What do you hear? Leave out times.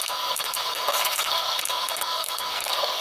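Black plastic cable drag chain being worked by hand, its links and snap-in crossbars clicking as they are pressed shut over the cables. The small clicks come in a quick, irregular run with no steady rhythm.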